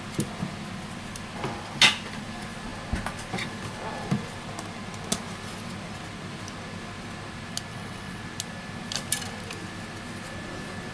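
Scattered light clicks and taps of metal as a Huawei P9 Plus's bent aluminium back cover is handled and bent back into shape by hand, with one sharper click about one and a half seconds in.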